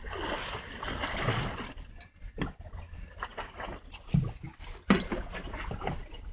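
Sea water sloshing and slapping against the side of a small fishing boat's hull, over a steady low wind rumble on the microphone, with a few sharp knocks, the loudest about halfway through.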